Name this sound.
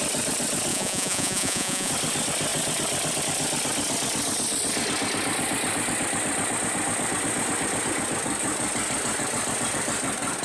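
tractor engine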